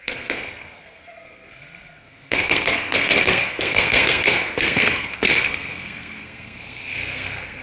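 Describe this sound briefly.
Two sharp cracks.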